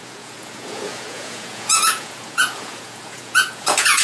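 A dog's squeaky rubber toy being squeezed during play: three short, high squeaks in the second half, with the squeaking quickening right at the end.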